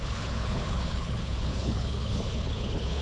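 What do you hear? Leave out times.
John Deere 9670 combine running steadily under harvest load, a continuous deep engine hum under a dense whir of threshing machinery.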